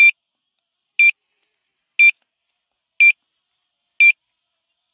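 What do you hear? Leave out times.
Potensic Atom drone's remote controller beeping.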